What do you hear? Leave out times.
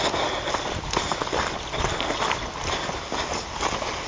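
Irregular light crunching and clicking of movement over gravelly earth and cracked concrete, with wind rumbling on the microphone.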